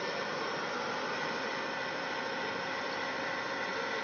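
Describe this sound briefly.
Remote-controlled model vehicles running: a steady mechanical whine of electric motors and gears over a noisy bed.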